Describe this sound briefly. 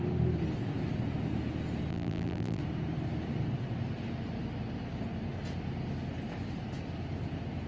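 City bus running, heard from inside the passenger cabin.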